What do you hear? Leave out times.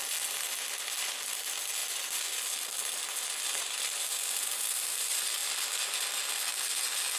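Stick (MMA) arc welding with a thin coated electrode at about 71 amps.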